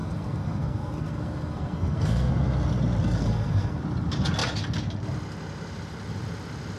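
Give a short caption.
A combine harvester runs at a distance as a fainter steady machine noise.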